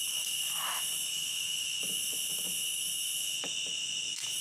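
Crickets chirping steadily at a high pitch in the night. Near the end there is one sharp snip of kitchen shears cutting through a frog.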